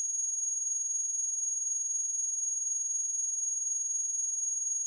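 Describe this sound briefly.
A pure 6621 Hz sine-wave test tone, a steady high-pitched whistle held at one pitch and one level without a break.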